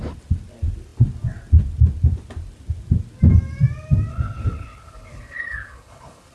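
Repeated dull thumps of the phone being handled and bumped, then one long, high meow starting about three seconds in.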